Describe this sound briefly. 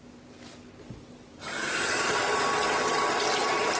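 Bathroom tap running into a sink while a face is rinsed under it, with irregular splashing.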